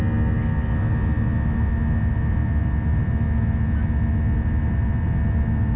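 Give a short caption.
Cabin noise of a Boeing 737-800 climbing after takeoff.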